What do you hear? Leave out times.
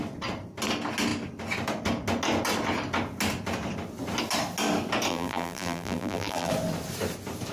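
Perforated filter panels being pushed and fitted into a spray booth's sheet-metal frame: irregular rustling, scraping and knocks of the filter against the metal.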